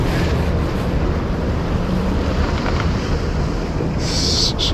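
Strong wind buffeting the microphone over sea surf, a steady low rumble. About four seconds in comes a quick series of short, hissing rustles.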